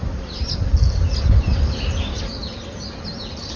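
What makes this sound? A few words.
bird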